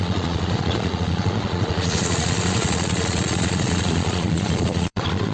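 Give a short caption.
Motorcycle engines running at low speed on a rough dirt road, with a steady rumbling noise of riding.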